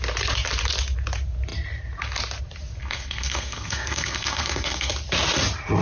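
Clear plastic bag of pixel-art plates crinkling and rustling as it is handled, in irregular short crackles with a quieter stretch about one and a half seconds in and a louder crackle near the end.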